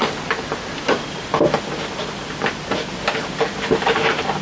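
Irregular clicks, taps and scuffs of a doll's packaging being handled as the tabs holding the doll inside the box are worked loose.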